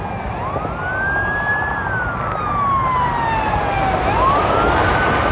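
Emergency vehicle siren wailing: the pitch rises quickly, slides slowly down over a couple of seconds, then rises again near the end, over a steady wash of road traffic noise.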